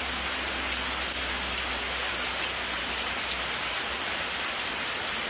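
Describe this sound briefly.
Rain falling steadily, a dense, even hiss.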